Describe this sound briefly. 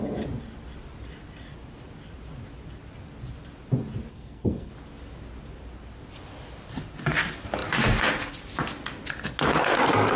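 Close handling noise from gloved hands working with a pick on a carburetor.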